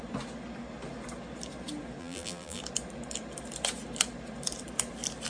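Scissors snipping and plastic shrink-wrap crinkling as the seal on a plastic candy package is cut open: a scattered run of small sharp clicks that comes thicker in the second half.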